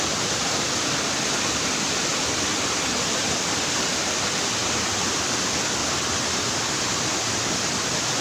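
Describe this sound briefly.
Small waterfall pouring over layered rock into a pool.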